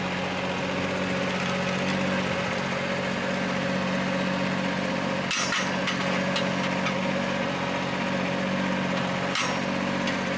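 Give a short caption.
Kubota B2601 tractor's diesel engine running steadily, driving the hydraulic timber crane.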